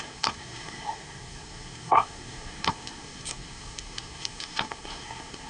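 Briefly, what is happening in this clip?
Chef's knife slicing white button mushrooms on a thin plastic cutting board.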